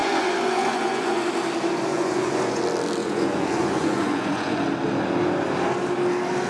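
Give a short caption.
A pack of short-track pickup race trucks running at racing speed, their engines blending into one steady, loud drone whose pitch wavers slightly as the trucks circle the oval.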